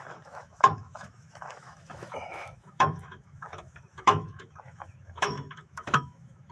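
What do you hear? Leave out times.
ACDelco two-ton hydraulic floor jack being pumped by its handle while it lifts the rear axle of a truck.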